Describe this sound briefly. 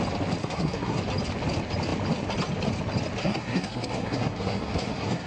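Stone jaw crusher running under load: a steady mechanical drone with constant cracking and grinding of rock being crushed between the jaw plates.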